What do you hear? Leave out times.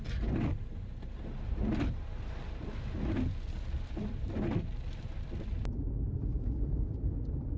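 Car driving, heard from inside, with a steady low road rumble.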